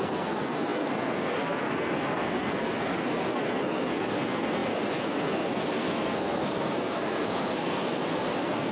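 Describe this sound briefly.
Heavy surf breaking continuously in rough sea, with wind noise on the microphone; a steady, loud wash with no clear gaps between waves.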